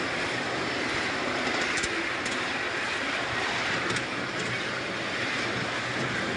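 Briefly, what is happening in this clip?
A 5-inch gauge coal-fired live-steam model of a Britannia locomotive running along its track, heard from the driving truck as a steady rush of running noise.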